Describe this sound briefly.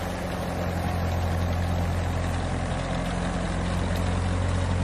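Wheat thresher running steadily while being fed straw: a continuous low engine hum with the rushing noise of the blower and straw passing through the machine.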